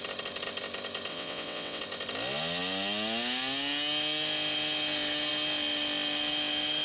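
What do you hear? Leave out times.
Stella moped engine idling steadily at roughly 2,100–2,800 rpm.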